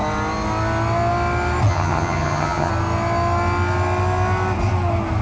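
Rally car engine heard from inside the cabin, accelerating hard. The revs climb, break sharply on a quick upshift about one and a half seconds in, climb again more slowly, and fall away near the end.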